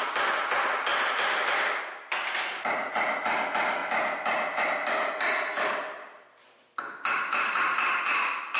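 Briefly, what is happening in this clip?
A hammer tapping a glued wooden end frame down onto the glider base, seating the joints.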